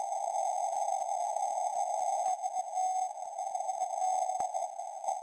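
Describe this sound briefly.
Shortwave receiver in CW mode on the 8 MHz marine band: a steady hiss of band noise squeezed into a narrow pitch range by the receiver's filter. A faint Morse tone from a Skanti TRP-1 'Marinetta' emergency transmitter breaks through a few times as short dashes.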